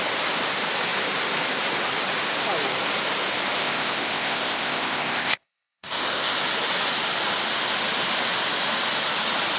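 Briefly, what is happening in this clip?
Steady rushing of a waterfall and the rocky stream rapids below it, a dense even hiss of falling and tumbling water.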